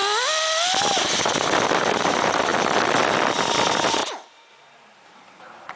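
Pneumatic rivet nut tool running as it sets a stainless steel rivet nut: a whine that rises as the air motor spins up, then a loud rush of air for about three seconds that cuts off suddenly.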